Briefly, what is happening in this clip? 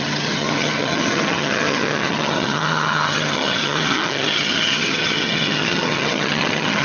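Vintage off-road motorcycle engines running hard, with a buzzing tone that keeps rising and falling in pitch as the throttle is opened and closed through the gears.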